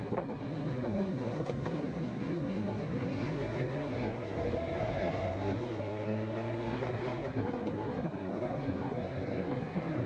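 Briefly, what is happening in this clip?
Honda Crosstourer's V4 engine running under way, its pitch rising and falling with the throttle, over steady wind noise on the microphone.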